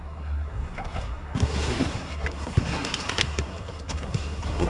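A quick run of sharp clicks and rattles, densest from about one and a half to three and a half seconds in, over a steady low rumble.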